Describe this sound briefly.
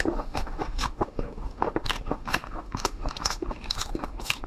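Close-miked crunching, biting and chewing of a large raw marinated prawn, its shell cracking in many short sharp clicks.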